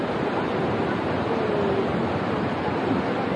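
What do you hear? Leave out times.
Steady rush of Kegon Falls, a tall waterfall plunging into its basin, heard as an even wash of noise.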